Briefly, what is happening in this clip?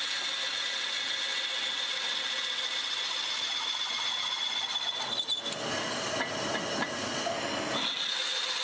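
Pillar drill boring bolt holes through a cast-iron brake drum, with steady workshop machine noise throughout.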